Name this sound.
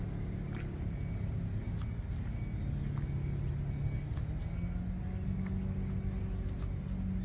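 engine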